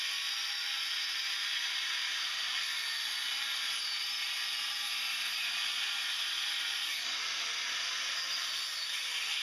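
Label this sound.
angle grinder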